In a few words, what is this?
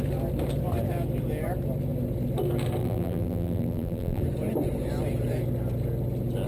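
boat engine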